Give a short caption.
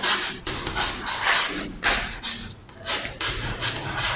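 Chalk writing on a blackboard: a long run of short, irregular scratching strokes as words are written out letter by letter.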